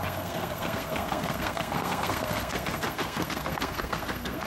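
Footfalls of a pack of runners on a dirt track: many quick, overlapping steps that are thickest from about two seconds in as the group passes close by.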